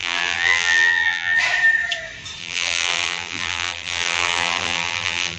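A rooster crows once in the background, a call of about two seconds near the start. Mustard-green leaves rustle as they are handled and broken off by hand.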